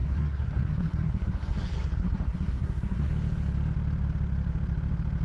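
Kawasaki ZX-10R's inline-four engine with a Graves race exhaust running steadily, a dense low rumble with no revving.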